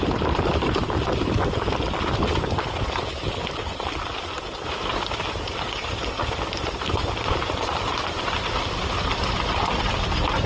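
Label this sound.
wind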